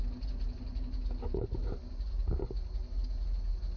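Kaiser Jeep M715's Tornado overhead-cam straight-six idling, not yet warmed up, heard from inside the cab as a steady low rumble. Two brief louder sounds stand out, about a second and a half and two and a half seconds in.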